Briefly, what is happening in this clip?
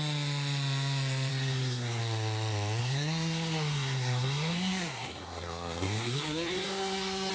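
Gas chainsaw cutting through a felled tree trunk, running at high revs.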